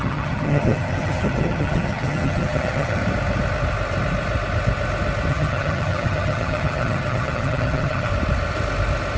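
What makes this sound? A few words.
engine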